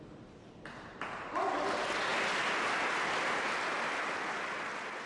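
A large group applauding: a few first claps about half a second in, then full, dense applause that holds and starts to fade near the end.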